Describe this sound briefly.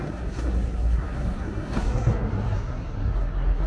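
City street traffic.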